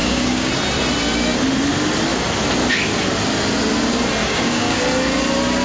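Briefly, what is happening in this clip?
BMW motorcycle engine running on an end-of-line roller test stand, revving up again and again with its pitch climbing as it is worked through the gears.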